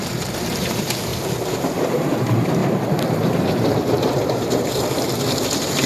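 Water jets from a PDQ Laserwash 360 Plus touchless car wash spraying onto the car's rear window and roof, heard from inside the cabin as a dense, rain-like hiss. It swells over the first couple of seconds and then holds steady.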